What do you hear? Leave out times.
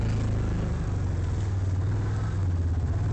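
Yamaha Rhino side-by-side's engine running under load as it drives through deep snow, its pitch rising and falling with the throttle.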